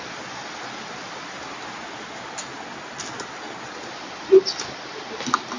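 Steady background hiss, with a few short crinkles and clicks as fingers pick at a bubble-wrapped parcel's wrapping. A sharp knock about four and a half seconds in is the loudest sound, followed by a few smaller taps as scissors come onto the wooden tabletop.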